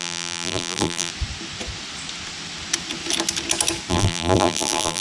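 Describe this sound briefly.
A run of light clicks and knocks.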